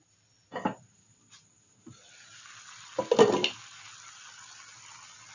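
Raw jackfruit pieces simmering in turmeric water in a pan, a steady bubbling hiss that starts about two seconds in, with one brief louder sound a little past three seconds.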